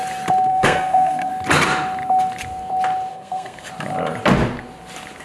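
Warning chime of a 2014 Chevy SS sounding from the lit cabin as a steady tone that repeats about every half second and fades away near the end. Over it come sharp clunks of the door and trunk release being worked, the loudest about one and a half seconds in.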